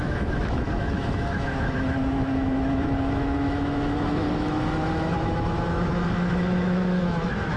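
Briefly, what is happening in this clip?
Rotax two-stroke racing kart engine at full throttle.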